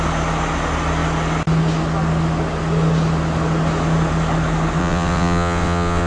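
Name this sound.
train engine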